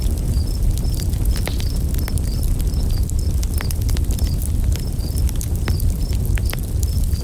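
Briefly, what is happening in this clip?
Nature-sound ambience: crickets chirping in a rapid, even pulse, with scattered taps and clicks over a low steady rumble.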